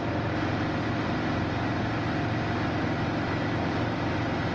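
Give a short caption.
Cabin drone of a Piper PA-28 in flight: the piston engine and propeller running steadily with airflow noise over the airframe, heard from inside the cockpit.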